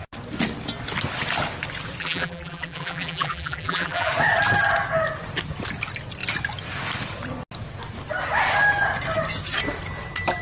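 A rooster crowing twice, about three and eight seconds in, over water splashing and trickling as spring onions are rubbed clean by hand in a steel bowl of water.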